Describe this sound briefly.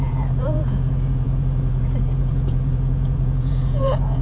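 Car engine idling steadily in park, heard from inside the cabin.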